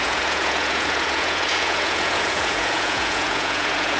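Mini Cooper Clubman's 1.5-litre turbocharged three-cylinder engine idling steadily with the hood open, heard close up in the engine bay. The idle is even and sounds healthy.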